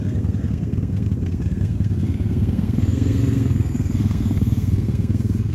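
Custom big-wheel bagger motorcycle doing a burnout, its engine held at high revs in a loud, fast-pulsing drone that swells a little about halfway through.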